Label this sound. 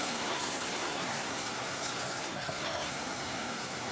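truck engine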